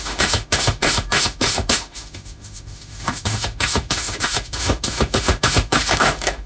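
A deck of large oracle cards shuffled overhand by hand: a quick patter of card slaps that thins out for about a second, one and a half seconds in, then picks up again, with one louder slap near the end.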